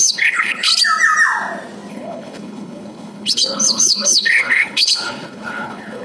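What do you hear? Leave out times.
Orange-headed thrush singing in three loud bursts of rapid, sweeping whistled phrases, with quieter chirps between them.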